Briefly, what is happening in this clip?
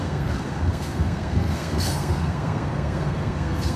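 Loaded coal hopper cars of a unit coal train rolling along the track with a steady low rumble.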